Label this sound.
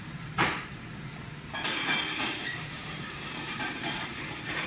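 frying pan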